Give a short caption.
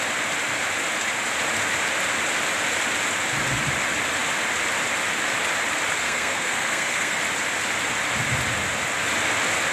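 Heavy tropical rain pouring steadily onto the ground, with water running off a roof edge.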